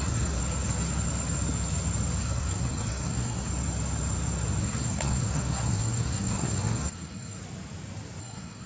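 A steady low hum like an engine idling, with a thin high whine above it and one sharp click about five seconds in. Both stop abruptly near the end, leaving a quieter hiss.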